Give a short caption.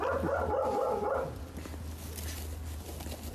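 Newborn puppies whimpering.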